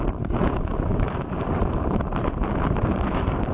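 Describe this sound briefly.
Erta Ale's basaltic lava lake churning and spattering at its edge: a loud, steady rushing noise with many short, sharp pops and cracks throughout.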